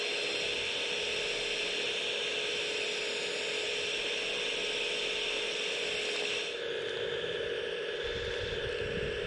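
The vacuum fan of a model suction excavator runs steadily with a whirring whine while its suction pipe draws soil from the ground. The sound shifts about six seconds in, and a low rattling rumble joins in for the last few seconds.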